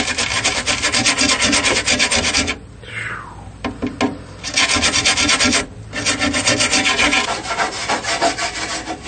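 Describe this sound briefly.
Handheld wire brush scrubbing rust and peeling paint off a leak-damaged steel tractor battery tray in rapid rasping strokes, stopping and starting several times.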